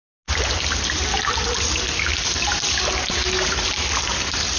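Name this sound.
trickling water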